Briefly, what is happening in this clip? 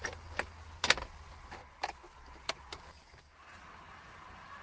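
Sharp plastic clicks and knocks from a car glove box lid and its latch handle being worked by hand, a dozen or so irregular snaps.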